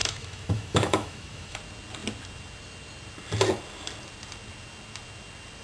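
Scattered light clicks and taps as beaded metal wire is handled and bent, about eight in all, the loudest about three seconds in.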